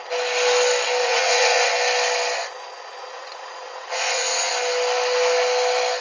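Half-inch roughing end mill in a vertical milling machine cutting a slot into a metal tube, cutting well. The cutting sound, a steady whine with a hiss of chip noise, comes in two spells of about two seconds each, with the machine running more quietly between them.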